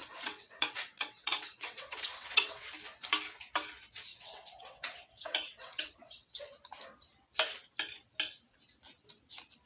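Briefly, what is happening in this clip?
Close eating sounds: chewing a mouthful of raw onion and ginger with rice, giving many quick, irregular mouth clicks. A metal spoon clinks and scrapes on a ceramic plate now and then.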